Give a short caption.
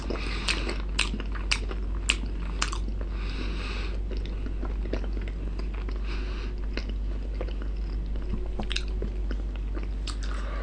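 Close-up mouth sounds of a toothless man biting into and gumming a microwaved bread pocket filled with minced meat and barley: repeated wet clicks and smacks, with a few louder spells of chewing.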